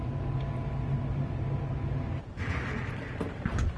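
Rustling and handling noise from a moving, hand-held camera over a low rumble, with a few sharp clicks late on.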